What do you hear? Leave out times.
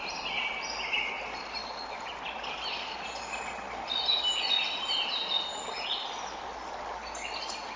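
Small songbirds singing and twittering in bursts of quick, short chirps, over a steady background hiss.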